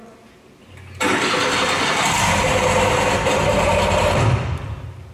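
Commercial ride-on lawn mower engine starting and running loud, played back through a hall's speakers. It comes in suddenly just over a second in and fades out about a second before the end.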